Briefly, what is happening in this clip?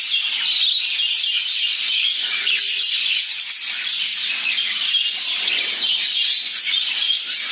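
A flock of budgerigars chattering without a break, many quick high chirps and squawks overlapping.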